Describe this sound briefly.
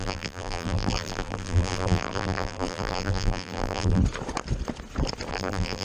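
Mountain bike descending a rough dirt trail at speed: tyres rolling and skidding on dirt and stones, and the bike rattling with a continuous run of irregular knocks.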